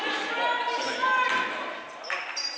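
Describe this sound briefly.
Basketball game sound on a hardwood gym court: a ball bouncing, short sneaker squeaks and scattered voices of players and crowd, heard in a large hall.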